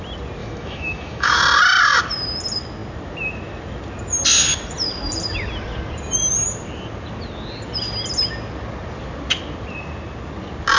Soundscapes > Nature
Recorded on iPhone16